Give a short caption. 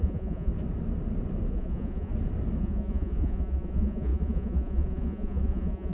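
Coach engine and road noise heard from inside the cab while driving, a steady low drone.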